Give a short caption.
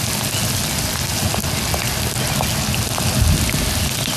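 Egg frying in oil in a cast iron skillet on a wood stove: a steady sizzle with scattered sharp pops of spattering oil.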